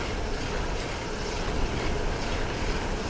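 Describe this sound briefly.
A car passing close by.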